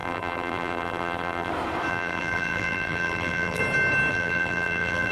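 SunRail commuter train's horn sounding one long, steady chord for about three and a half seconds, starting about one and a half seconds in, as the train approaches a road crossing. A low rumble lies underneath throughout.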